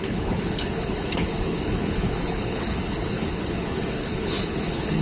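Steady low rumble and hiss of a Boeing 747's cockpit during taxi, from the engines and the cockpit airflow, with a few light clicks in the first second and a half.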